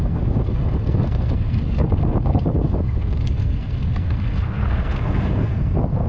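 Wind rushing over the camera microphone of a moving mountain bike, with a steady low rumble from the tyres on a dry dirt singletrack and scattered small clicks and rattles.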